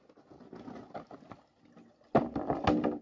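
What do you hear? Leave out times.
Two loud bursts of splashing water.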